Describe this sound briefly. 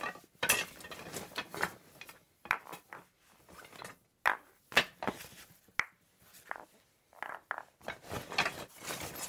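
Someone rummaging through a croquet bag, the gear inside knocking, clattering and clinking in irregular bursts with short pauses between.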